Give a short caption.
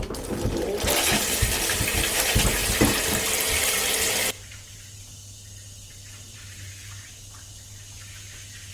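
Two sharp knocks.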